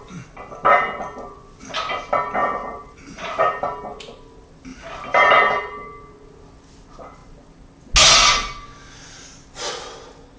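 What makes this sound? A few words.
weightlifter grunting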